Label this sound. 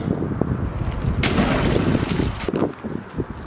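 wind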